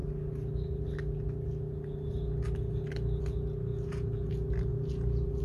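Cats eating, with scattered sharp crunching clicks over a steady hum.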